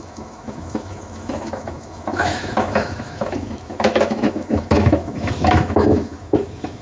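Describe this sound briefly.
Plastic spatula stirring and scraping thick curry gravy in a nonstick pot.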